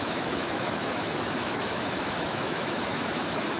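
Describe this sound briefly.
Waterfall pouring over rock into a pool, a steady, loud rush of water.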